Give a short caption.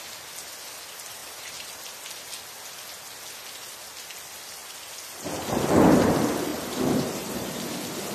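Wind and sea noise aboard a sailboat in rough weather: a steady hiss.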